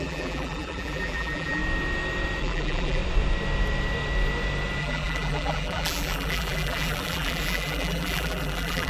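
Fire engine's engine and water pump running steadily, with a low hum and a thin high whine. About two-thirds of the way in, a rushing hiss comes in suddenly and stays as the hose nozzle sprays water.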